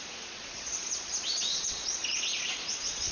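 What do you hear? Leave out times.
Wild birds calling and singing over a steady outdoor hiss.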